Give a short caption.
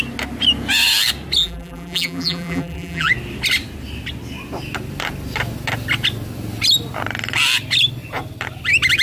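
Young male Javan myna calling busily: a fast, varied string of bending whistles, harsh squawks and quick runs of clicking chatter.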